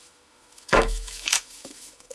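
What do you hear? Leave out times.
Knocks and taps of plastic and foam parts being set down.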